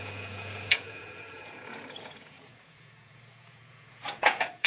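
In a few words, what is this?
lathe chuck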